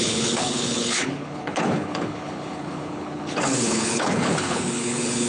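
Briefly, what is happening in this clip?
Refuse truck's hydraulic bin lifter tipping a plastic wheelie bin.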